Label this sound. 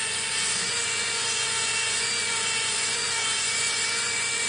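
nail drill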